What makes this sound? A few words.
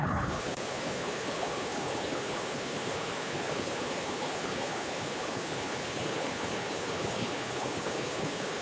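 waterfall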